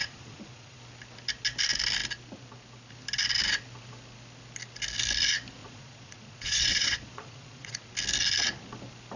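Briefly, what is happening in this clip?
Serrated edge of a Gerber pocket knife being honed on the tapered diamond rod of a Smith's Pocket Pal sharpener.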